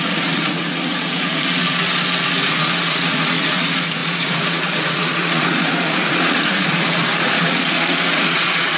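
Model train running on a small oval of track: a steady low hum with the rolling hiss of wheels on rails, growing slightly louder as the locomotive comes round toward the end. The locomotive is an Athearn Roundhouse diesel.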